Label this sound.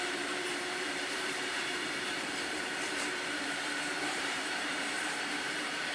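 freight train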